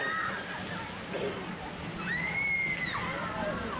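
Voices in the background, including a high drawn-out shout or squeal about two seconds in, over a steady rushing noise.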